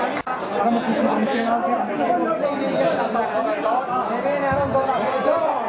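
Several people talking at once in overlapping, indistinct chatter, with a brief break about half a second in.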